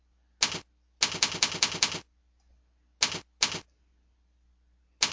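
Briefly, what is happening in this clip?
Keystrokes typing in quick bursts of several sharp clicks each, with short pauses between the bursts, as text is typed into a code editor.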